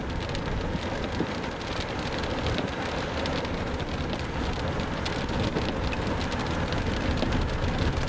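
Rain hitting the windshield and roof of a moving car, heard from inside the cabin: a dense, fast patter of drops over steady road noise, growing slightly heavier.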